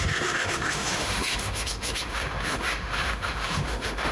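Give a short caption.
Scrubbing.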